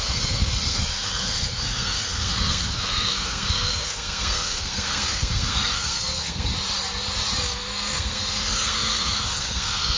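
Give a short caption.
Electric grinder running continuously with its abrasive grinding against the work, a loud hiss over the motor's hum. The motor's pitch sags and recovers several times as pressure on the work changes.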